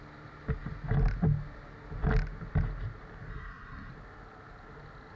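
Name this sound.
motorcycle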